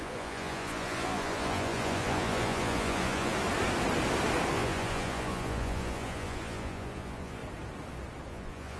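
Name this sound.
ocean surf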